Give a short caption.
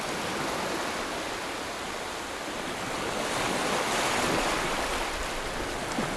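Small sea waves breaking and washing up on a beach.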